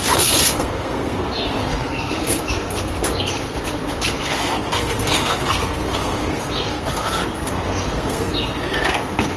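Short, falling bird chirps every few seconds over a faint steady background, with two sharp knocks about half a second and half a second in.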